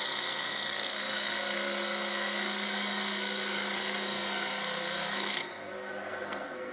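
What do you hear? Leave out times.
Parting tool cutting a recess into a camphor laurel bowl spinning on a wood lathe.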